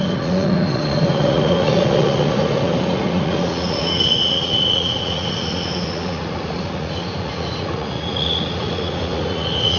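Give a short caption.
Metre-gauge Rhaetian Railway train running past on a curve, its wheels squealing in several high, shifting tones over the rumble of the coaches.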